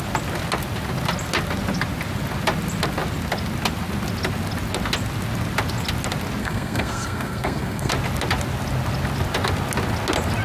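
Scattered raindrops from a passing shower, dripping and ticking irregularly on a surface, over a steady low hum.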